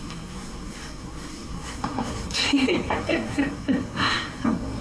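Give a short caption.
A wooden spatula stirring and pressing mashed potato filling around a nonstick frying pan. A low steady background comes first.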